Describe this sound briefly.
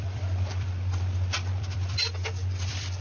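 Scattered rustles and clicks of bags and gear being handled while luggage is taken off a touring bicycle, over a steady low hum.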